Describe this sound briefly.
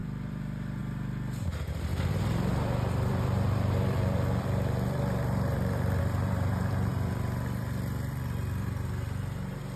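Zero-turn riding mower's engine running steadily as it drives across the lawn.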